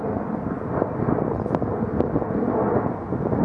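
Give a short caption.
A steady low rumbling drone, like a distant engine or aircraft.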